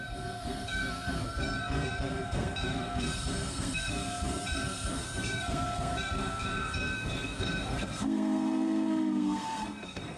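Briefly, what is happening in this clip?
Shay No. 4 geared steam locomotive under way with a steady hiss and rumble.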